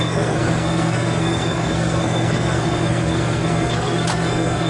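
Metal lathe running with a long steel bar turning in it: a steady mechanical hum, with one sharp click about four seconds in.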